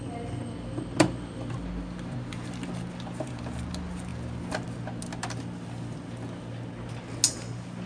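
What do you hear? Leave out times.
Screwdriver work on the opened Epson L120 inkjet printer's plastic and metal chassis: scattered small clicks and taps with a few sharper knocks, over a steady low hum.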